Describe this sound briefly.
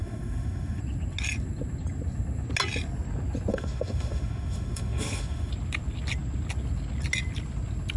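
A metal spoon clinking and scraping against a ceramic plate, about a dozen short sharp clicks spread out over a steady low rumble.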